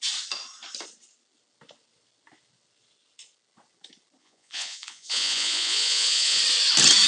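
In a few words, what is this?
screw gun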